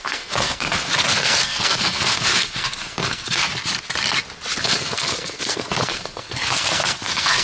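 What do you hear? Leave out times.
Large fresh green leaves rustling and crinkling as they are handled and laid flat onto a bed frame of log poles, with scattered light knocks of wood.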